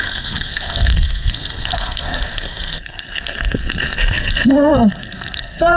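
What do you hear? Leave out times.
Underwater sound picked up by a submerged camera: a steady watery hiss and gurgling.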